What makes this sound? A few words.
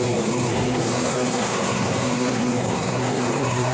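lawn mower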